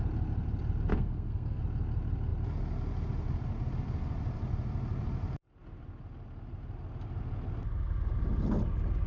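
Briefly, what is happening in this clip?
Vehicle engines running steadily: a pickup truck and a backhoe lifting rusty steel pipe off a flatbed trailer.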